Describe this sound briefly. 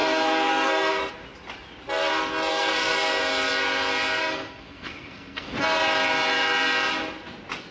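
Freight locomotive air horn sounding four separate blasts, several notes at once, the third blast the longest. A faint rumble of the passing train lies under it.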